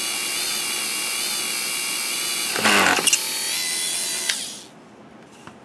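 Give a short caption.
Dremel rotary tool running on a slow speed setting with a steady, slightly wavering high whine as it drills a hole through the model's floor.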